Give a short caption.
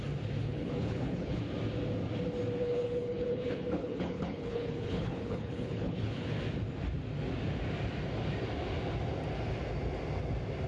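Metro train heard from inside the car, running on its rails: a steady, loud rumble and rattle of wheels and car body.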